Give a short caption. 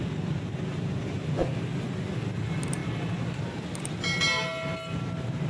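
Busy street traffic: a steady rumble of engines.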